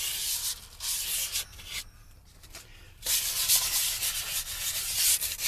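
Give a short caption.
Sandpaper rubbed by hand in quick back-and-forth strokes on the linings of drum brake shoes, knocking the glaze off the friction surface.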